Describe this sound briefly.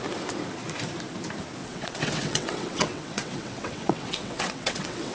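Ferrets scrabbling on carpet and crinkling a plastic bag and wrappers: scattered light rustles and clicks.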